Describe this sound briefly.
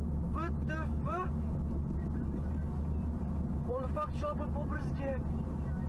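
Steady engine and tyre noise heard inside a car's cabin while driving at about 60 km/h.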